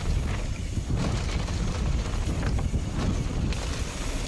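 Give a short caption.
Wind buffeting the action camera's microphone during a fast mountain-bike descent, over the steady rumble of tyres on loose, dry dirt, with frequent small knocks and rattles from the bike over the rough trail.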